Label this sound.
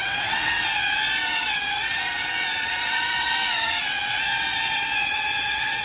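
drone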